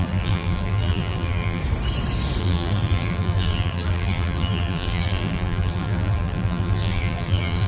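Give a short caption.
Forest stream flowing steadily, with birds chirping in a few short spells over the water.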